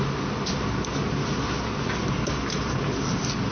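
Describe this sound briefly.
Soldering a SIM card slot onto a phone circuit board: scattered sharp little ticks and crackles from the soldering iron tip and metal tweezers at the slot's contacts, over a steady low hiss.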